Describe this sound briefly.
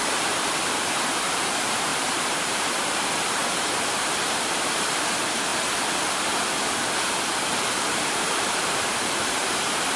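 Whitewater pouring through a dam's sluiceways and churning over rocks below: a steady, unbroken rush of falling water at an even level throughout.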